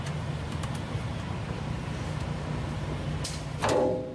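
A half-inch wrench loosening the oil drain plug on a truck's oil pan: a few light clicks, then one loud metallic clank with a short ringing tail near the end, over a steady low hum.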